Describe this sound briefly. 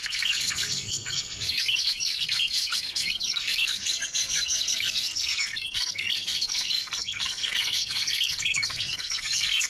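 Dense, continuous chorus of many small songbirds chirping and twittering over one another.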